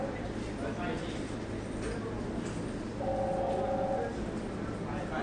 In the cutlery aisle of Zahner's Cash and Carry